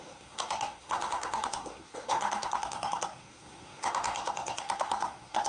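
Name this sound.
engraving chisel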